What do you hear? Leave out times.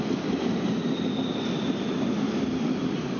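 Hamburg U-Bahn train pulling into an underground station and running past close by: a loud, steady rail rumble with whining tones that slowly fall in pitch as it slows.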